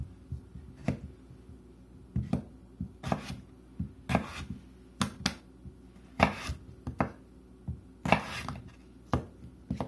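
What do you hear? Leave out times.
Kitchen knife cutting russet potatoes into fries on a wooden cutting board: an uneven run of sharp knocks as the blade goes through and hits the board.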